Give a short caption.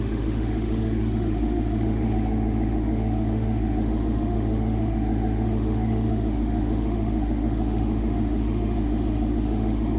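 1972 Chevrolet Chevelle SS V8 idling steadily, a low, even exhaust rumble.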